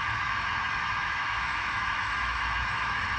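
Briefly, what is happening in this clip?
Roco EDK 750 model breakdown crane's small electric motor whirring steadily as it lowers the jib.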